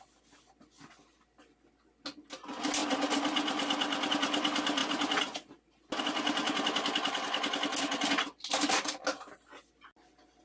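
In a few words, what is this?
sewing machine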